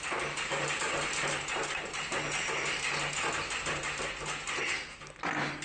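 Screwdriver turning the steel screws of a sewing machine's rotary hook retaining plate: a fast, scratchy metal-on-metal clicking of the blade working in the screw slots, with a sharp knock just before the end.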